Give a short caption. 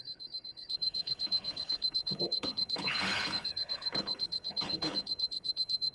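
Alarm clock ringing in a rapid, high-pitched pulsing ring.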